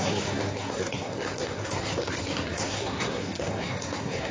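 A metal spoon stirring thick yogurt-and-spice marinade in a ceramic bowl: wet squishing with scattered light clicks of the spoon against the bowl.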